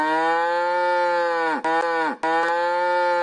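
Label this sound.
cow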